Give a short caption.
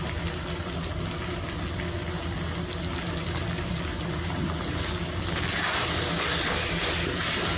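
A spatula stirring and scraping a thick, creamy chicken filling as it cooks in a non-stick frying pan, with a few knocks against the pan.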